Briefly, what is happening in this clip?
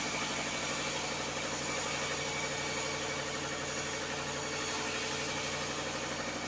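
Vertical band saw running steadily while planks are fed through it by hand.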